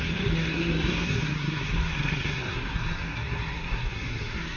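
Motorcycle and street traffic engine noise: a steady low rumble, with a faint engine note passing in the first second.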